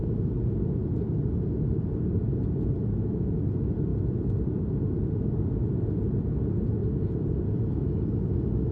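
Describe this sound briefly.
Steady in-flight cabin noise of an Airbus A220-300, heard from a window seat toward the rear of the cabin: an even, low rumble from its Pratt & Whitney PW1500G geared turbofan engines and the air rushing past the fuselage, with a faint thin tone above it.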